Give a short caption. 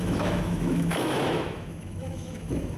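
Gondola cabin passing over a pylon's sheave rollers, heard from inside the cabin: a steady rumbling hum with clattering.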